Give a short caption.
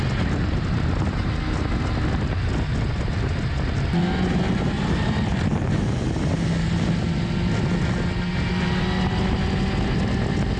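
Honda CBR900RR Fireblade's inline-four engine running under way at road speed, under a steady rush of wind and road noise.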